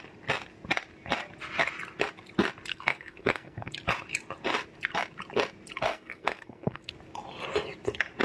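Close-miked biting and chewing of a crunchy coated treat on a stick: a rapid, irregular run of sharp crunches and cracks.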